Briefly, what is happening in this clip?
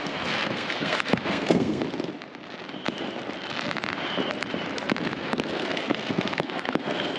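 Many fireworks and firecrackers going off at once in a dense, continuous crackle of overlapping pops and bangs.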